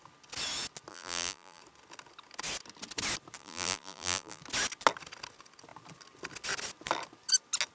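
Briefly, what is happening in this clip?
A cordless drill runs in short bursts, backing out screws, among a busy string of clicks, knocks and scrapes as an old built-in ice chest is worked loose from a camper wall.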